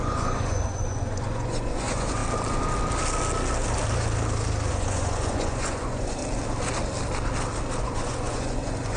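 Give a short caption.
Motorcycle engine running steadily as the bike is ridden at low speed, heard from the rider's position, with a few short knocks along the way.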